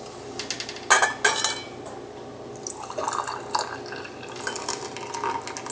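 Metal and glass clinks as a stainless canning funnel is handled on a glass mason jar, the loudest a quick cluster about a second in, then hot fruit jelly pouring from a saucepan through the funnel into the jar, with light dripping and clatter.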